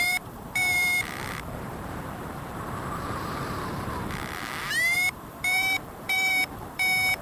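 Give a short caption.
Flymaster variometer beeping in flight.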